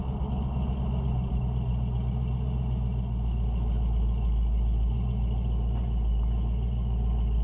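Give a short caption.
1976 Ford F350's stock 460 big-block V8 running through Hedman headers and a dual 2½-inch exhaust with Thrush Welded mufflers, heard from beneath the moving truck.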